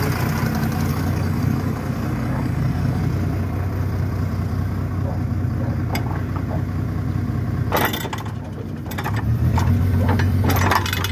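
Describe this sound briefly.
Mercedes-Benz Econic garbage truck engine being started: a steady high beep sounds first.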